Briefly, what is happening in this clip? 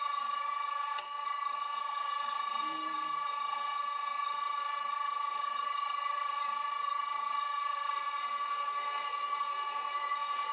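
Lathe motor driven by an old Allen-Bradley VFD, giving a loud, steady high-pitched whine of one strong tone with several higher ones above it: the drive's electrical noise coming through the motor while the lathe turns the workpiece for drilling.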